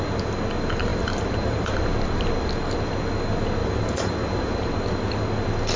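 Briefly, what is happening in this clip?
Close-miked wet mouth sounds of a chocolate-coated marshmallow bear being moved around the mouth and chewed.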